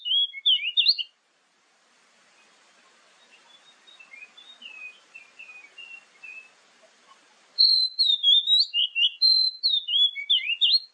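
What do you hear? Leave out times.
Oriental magpie-robin singing.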